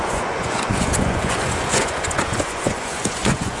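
A blue plastic tackle box being opened and rummaged through by hand for bait mackerel, giving a few short plastic knocks and clicks, most of them near the end, over a steady low wind rumble on the microphone.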